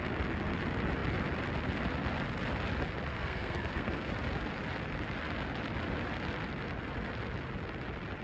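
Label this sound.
wind noise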